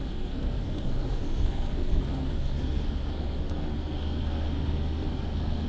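A car driving at steady speed, heard from on board: a low, even engine hum under constant road noise.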